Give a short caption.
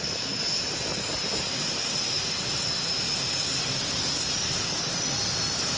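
Aircraft jet engine running steadily: a loud, even rush with a high whine on top.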